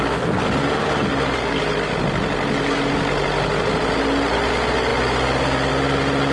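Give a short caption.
GAZ-66 truck's V8 petrol engine revving up and down as the truck churns through deep snow.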